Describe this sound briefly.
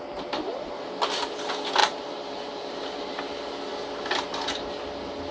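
Small desktop laser printer starting up and running through a print job: a steady mechanical hum with several sharp clicks from its paper feed along the way.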